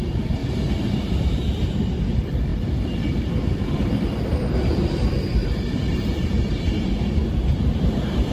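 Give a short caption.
Passenger train running slowly along a platform: a steady low rumble of wheels on rail.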